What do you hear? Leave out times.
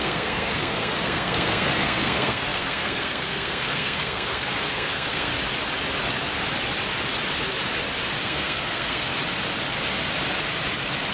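Indoor waterfall pouring over rockwork into its pool, a steady rush of falling and splashing water.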